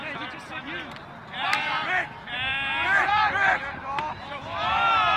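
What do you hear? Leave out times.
Lacrosse players and sideline shouting during play.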